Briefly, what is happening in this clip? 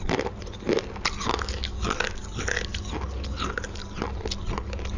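Biting and chewing dry baked-clay rolls: a dense run of sharp crunches and crackles that keeps going with every bite.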